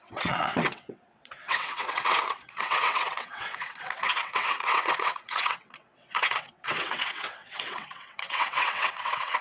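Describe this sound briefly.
Metal clinking and rattling as a brass clock movement is handled, in long stretches with a few short pauses.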